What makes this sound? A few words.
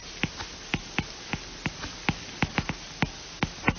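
stylus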